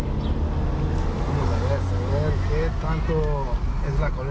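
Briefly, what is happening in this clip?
Low rumble of a car on the move.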